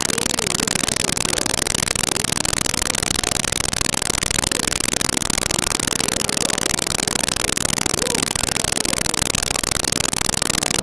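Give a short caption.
Steady hiss of static that covers the whole recording evenly, with no clear sounds standing out: a badly degraded audio track.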